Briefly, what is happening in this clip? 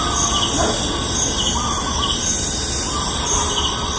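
Rural morning ambience.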